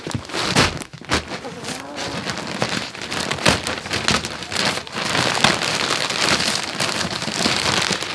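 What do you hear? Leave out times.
Wood shavings shaken and poured out of a plastic-wrapped bale onto a coop floor.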